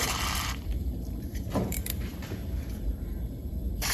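WD-40 aerosol sprayed through its straw into a drilled bolt hole as cutting lubricant before tapping: a short hiss at the start and another near the end, with a few light clicks in between.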